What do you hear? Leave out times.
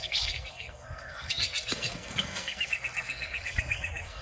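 Wild birds chirping and calling over one another.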